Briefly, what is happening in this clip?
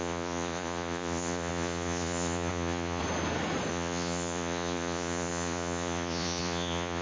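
Nature ambience.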